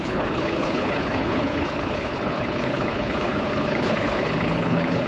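City street traffic noise with the steady running of a city bus engine idling.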